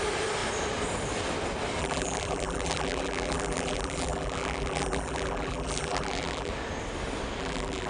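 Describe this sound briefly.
Moscow metro 81-717.5 train pulling out of the station. Its traction motors whine, rising steadily in pitch as it accelerates, over a steady rumble of wheels.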